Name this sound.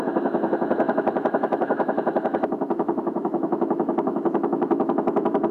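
helicopter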